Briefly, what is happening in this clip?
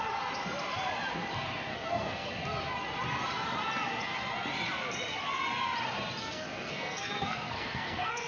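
Indoor gym sound during a basketball game: a basketball bouncing on the hardwood, short squeaks, and a crowd of spectators talking and calling out.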